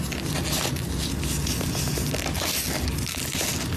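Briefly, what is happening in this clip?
Dry packed sand crumbled and broken apart by fingers.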